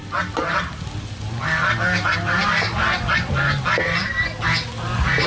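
Chopped garlic sizzling in hot oil while a metal spatula stirs it and knocks against the pan. From about one and a half seconds in, domestic fowl call repeatedly in the background, loud enough to dominate.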